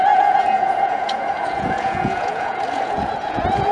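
Women ululating, a high trilling cry held on one wavering pitch that carries on and gradually weakens, with crowd voices underneath.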